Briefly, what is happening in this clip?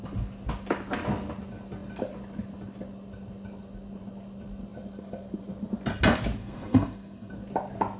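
A dog nosing through dishes in a stainless-steel kitchen sink.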